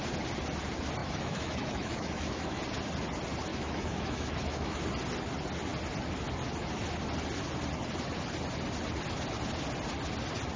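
Floodwater rushing in a swollen mountain river: a steady, dense noise of fast-moving water with no break.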